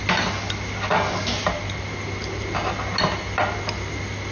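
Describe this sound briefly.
Tableware clinking as a meal is eaten: chopsticks and a metal spoon knocking against a ceramic rice bowl and a glass soup bowl, about seven light knocks.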